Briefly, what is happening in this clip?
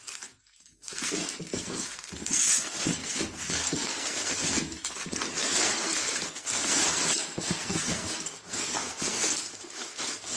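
Thin black plastic shipping bag crinkling and rustling as it is torn and pulled off a cardboard box.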